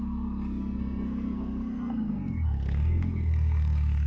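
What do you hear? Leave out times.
Jeep Wrangler YJ's 2.5-litre four-cylinder engine running under load as it crawls through deep mud.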